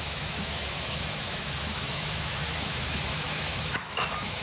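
Vegetables sizzling with a steady hiss in a hot wok, with one short knock near the end.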